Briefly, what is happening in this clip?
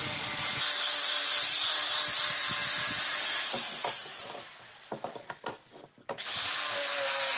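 Electric power tool running on wood, its motor pitch wavering as it works.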